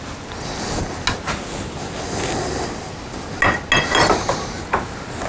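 27 mm metal spanner clinking against the aluminium fork top cap as it is fitted over the cap and turned to tighten it: a few scattered clicks, then a quick cluster of sharp metallic clinks about three and a half seconds in.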